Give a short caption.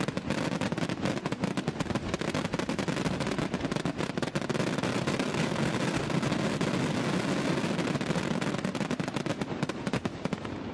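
Aerial firework shells fired in a dense, unbroken barrage, so many bursts that the bangs merge into one continuous din.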